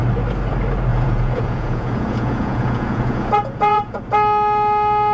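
Truck horn honked from inside the cab: two short taps about three seconds in, then a held blast of about a second. Under it, the truck's engine runs with a low, steady hum.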